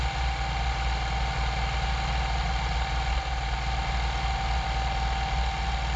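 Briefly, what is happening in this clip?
Motorcycle riding at cruising speed: a steady engine hum under loud wind and road rumble.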